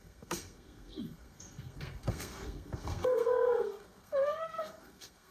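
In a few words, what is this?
cat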